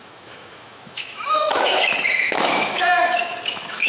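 A tennis point on an indoor hard court: sharp racket-on-ball strikes, the first about a second in, each with the hall's reverberation, and high, short squeaks of tennis shoes skidding on the court between them.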